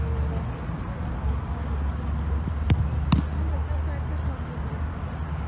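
Two sharp thumps of a football being struck, about half a second apart, the first louder, over a low steady hum.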